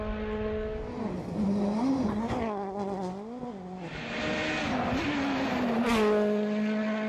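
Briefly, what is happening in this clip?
Rally cars at full throttle on a special stage, their engine notes climbing and dropping sharply through gear changes as they go by one after another.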